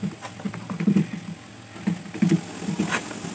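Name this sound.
ladle and pot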